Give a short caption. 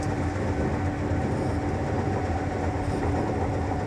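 Sleeper bus cabin at highway speed, about 90 on the speedometer: a steady low rumble of engine and road.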